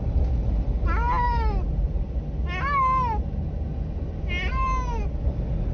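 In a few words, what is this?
cat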